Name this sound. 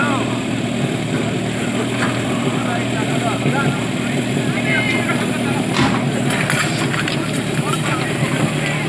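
fire pump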